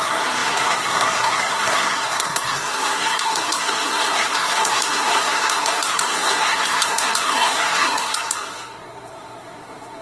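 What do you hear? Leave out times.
Stand mixer motor running with its dough hook working sticky dough in a glass bowl. The motor whine is joined by many quick slaps and clicks of the dough against the bowl.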